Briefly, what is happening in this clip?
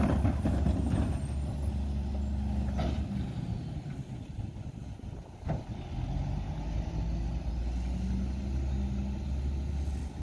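Mack LE garbage truck's diesel engine running, its revs rising and falling several times as it speeds up to drive the McNeilus rear loader's hydraulic packer. Sharp clanks of loading come now and then.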